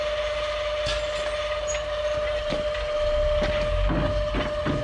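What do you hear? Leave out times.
A steady electric-motor whine from the starting cart.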